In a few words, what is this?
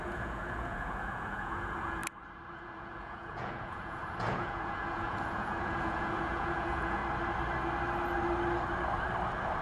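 siren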